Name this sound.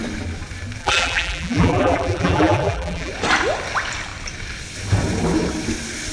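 skis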